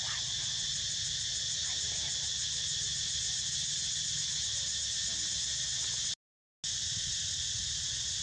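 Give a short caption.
A dense insect chorus chirrs steadily at a high pitch, with a low rumble underneath.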